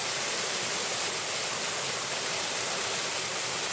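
Mountain stream rushing over rocks and a small cascade: a steady, even hiss of flowing water.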